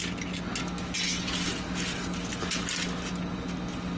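Serrated knife sawing back and forth through a baked cake layer, with the aluminium foil under it crinkling: a few short, irregular scrapes.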